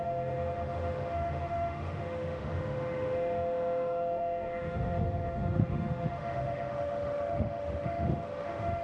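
Outdoor tornado warning siren sounding a steady two-pitch tone, held level in pitch, signalling a tornado warning. A low rumble joins it from about halfway through.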